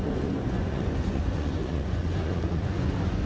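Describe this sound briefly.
CN freight train passing close by.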